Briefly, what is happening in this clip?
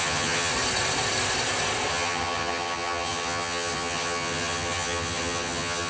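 Large band sawmill cutting lengthwise through a thick log: the band blade runs through the wood with a steady, dense rasping noise over the hum of the drive motor and wheels.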